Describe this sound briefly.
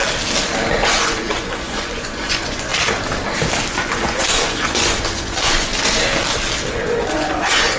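Plastic shrink wrap and a foil pack wrapper crinkling as sealed trading-card mini boxes are unwrapped by hand, with scattered sharp clicks and taps from the boxes being handled.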